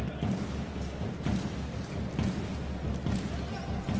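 A handball being bounced on the indoor court, a dull thud about once a second, over the steady murmur of the arena crowd.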